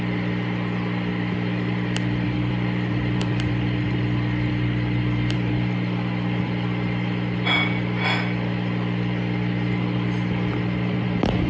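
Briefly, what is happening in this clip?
Steady low electrical hum of running aquarium equipment.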